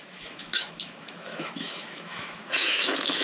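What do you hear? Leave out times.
Buffalo-meat noodle soup being slurped and chewed, irregular wet slurps and mouth noises.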